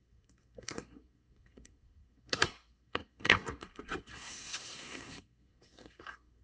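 A large paper record insert being handled and unfolded, with crisp rustles and crackles about half a second in and again around two and a half seconds in. A steadier sliding rustle of paper follows for about a second, then a couple of small rustles near the end.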